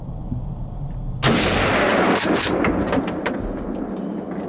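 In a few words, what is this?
rifle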